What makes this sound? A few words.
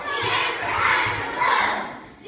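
children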